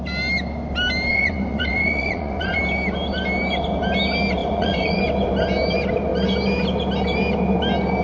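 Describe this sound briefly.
Bald eagle calling.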